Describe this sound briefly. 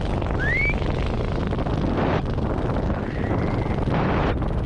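Steady, loud wind rushing over the microphone of a camera flying under a parachute canopy.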